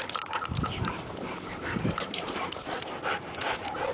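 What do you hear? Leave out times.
Two dogs play-fighting, a Rottweiler mix and a long-haired dog wrestling: an irregular run of scuffles and short noises throughout, with dog whines and panting mixed in.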